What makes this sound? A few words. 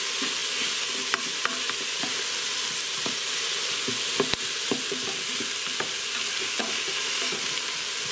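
frying vegetables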